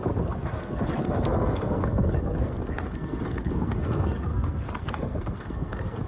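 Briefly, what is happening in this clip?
Hoofbeats of a Kathiyawadi horse running fast on a dirt road, with wind buffeting the microphone.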